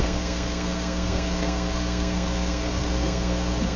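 Steady electrical mains hum with many overtones in the sound system, and a single sharp click just after the start.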